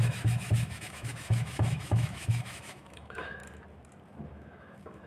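Sandpaper, cloth side down, rubbed briskly back and forth over a hot electric iron's soleplate, scrubbing off melted tablet residue and burnt-on grime. About three scrubbing strokes a second for roughly three seconds, then the rubbing goes much quieter.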